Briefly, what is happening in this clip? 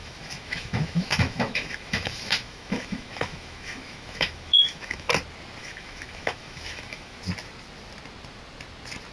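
Yu-Gi-Oh trading cards and booster packs being handled on a table: irregular sharp clicks and taps, with a few louder knocks spread through.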